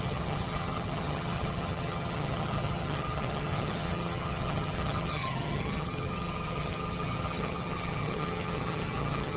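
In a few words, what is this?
tractor engine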